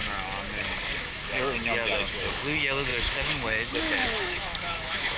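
Indistinct chatter of several people talking, not close to the microphone, over a low rumble of wind and water.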